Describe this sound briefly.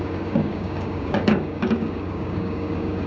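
An engine idling steadily.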